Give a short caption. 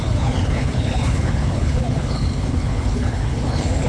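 Busy market ambience: people talking nearby over a steady low rumble of motorbike engines moving through the aisles.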